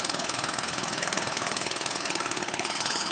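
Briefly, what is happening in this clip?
Jackhammer hammering continuously at a rapid, even rate, breaking up pavement for a fire hydrant installation.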